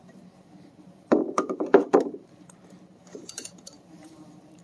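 Metal hand tools clinking and knocking as they are handled, set down and pulled from a packed tool bag. A quick cluster of clinks comes about one and a half seconds in, followed by a few fainter clicks.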